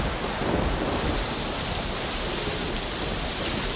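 Thunderstorm: heavy rain falling with a low rolling rumble of thunder that swells about half a second in.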